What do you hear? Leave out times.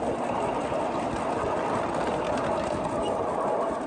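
A 5-inch gauge Maxitrak GWR 94xx pannier tank live steam locomotive running along the track, a steady noise of wheels on rail and working steam with no clear beat.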